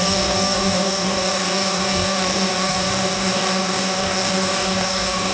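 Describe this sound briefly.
Quadcopter drone hovering with a package slung beneath it, its propellers giving a steady, pitched buzz.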